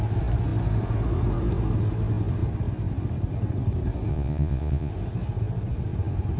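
Steady low rumble of a road vehicle underway: engine and road noise, with no sharp events.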